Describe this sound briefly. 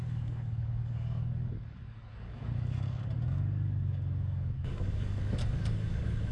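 Off-road truck's engine running at a low, steady crawl, with tires crunching and knocking over rocks and dirt, heard through a camera mounted low on the outside of the vehicle beside the wheel.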